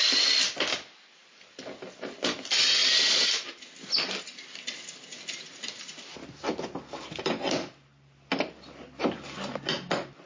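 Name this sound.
power drill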